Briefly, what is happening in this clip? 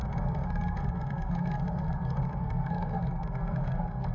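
Engine of a 1950 Dodge truck running steadily at speed, a loud constant drone with no big changes in revs.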